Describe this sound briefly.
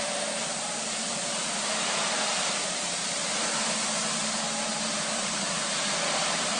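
Nilfisk BA531D walk-behind scrubber dryer running steadily: a constant motor hum under a wide hiss of air.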